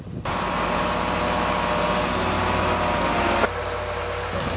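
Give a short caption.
Heavy machinery engines running steadily on a piling site: a timber truck's loading crane and a crawler pile-driving rig.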